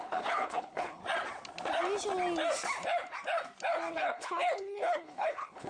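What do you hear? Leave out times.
A dog barking again and again in quick runs of short barks.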